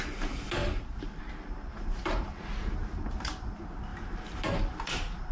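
Irregular footsteps and wooden knocks on a board laid across broken wooden stair treads, a few separate hits spread out, the sharpest about half a second in and around four and a half seconds in.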